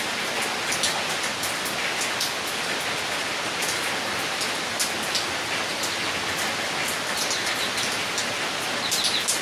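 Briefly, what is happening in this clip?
Steady rain falling, with nearby drops ticking sharply now and then.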